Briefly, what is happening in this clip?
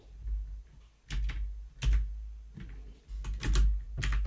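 Typing on a computer keyboard in bursts.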